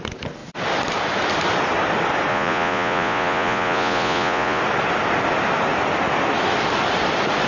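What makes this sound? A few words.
river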